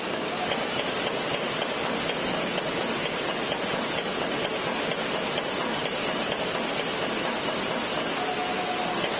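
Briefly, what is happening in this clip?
DESTA creasing machine running, creasing sheets in a multiple-crease run: a fast, steady mechanical clatter of rapid repeated strokes.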